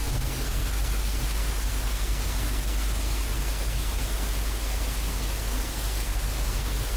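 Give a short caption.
Steady hiss with a low hum underneath: the recording's background noise, with no other sound in the pause.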